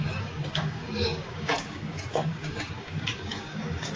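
About five sharp, irregularly spaced clicks with light handling noise as hands work the fastenings at the collar of a denim jacket, over a faint steady low hum.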